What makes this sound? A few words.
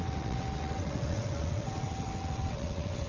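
crossing alarm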